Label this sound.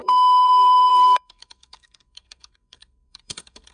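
bleep and typing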